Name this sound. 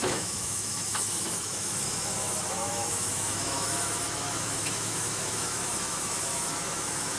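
pickup truck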